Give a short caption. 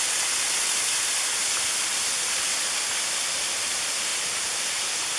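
A waterfall with a 16-metre drop, water falling down a rock face in a steady, unbroken rush with a strong hiss.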